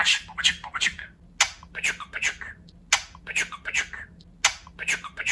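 Budgerigar making quick runs of short scratchy rasps and clicks.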